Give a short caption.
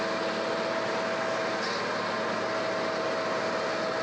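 Diesel engine of a 6170 farm tractor running steadily while it pulls a boat on a tow strap.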